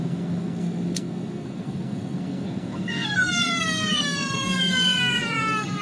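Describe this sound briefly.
Airliner cabin noise on descent: a steady rush with a low hum.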